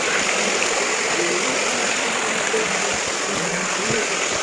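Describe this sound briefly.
Steady rushing of a shallow forest stream flowing over rocks.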